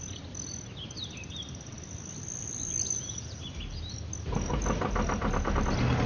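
Birds chirping and trilling, then about halfway in a fishing boat's engine starts chugging with a low rumble that grows louder.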